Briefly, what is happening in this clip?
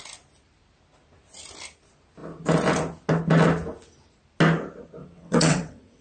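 Fabric scissors cutting along the edge of a cotton seam allowance, trimming it down to reduce bulk. Scattered single snips come first.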